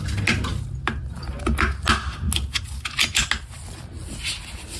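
AA batteries being pushed into the plastic battery compartment of a Hive thermostat: a series of sharp plastic clicks and snaps, most of them in the first three and a half seconds, over low handling rustle.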